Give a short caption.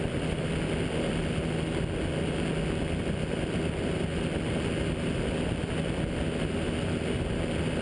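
Rotax 503 two-cylinder two-stroke engine of a Quicksilver GT400 ultralight running steadily in low flight, with wind rush on the airframe.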